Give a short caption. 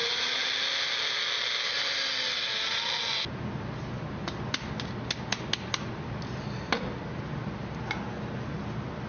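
Magic Bullet personal blender running steadily, blending dry LB media premix powder until it is homogeneous while the cup is shaken.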